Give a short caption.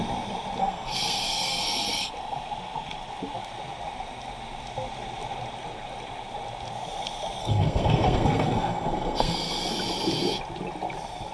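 Scuba diver breathing through a regulator underwater.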